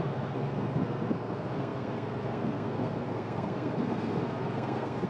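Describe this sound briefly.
Vehicle driving along an unpaved forest road, heard from inside the cab: steady engine hum and tyre and road noise, with a faint steady whine.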